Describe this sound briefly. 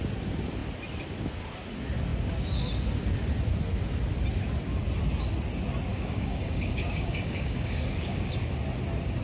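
Tropical outdoor ambience: a steady high insect drone with short, scattered bird chirps over a continuous low rumble.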